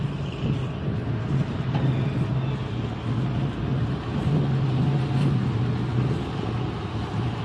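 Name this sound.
dump truck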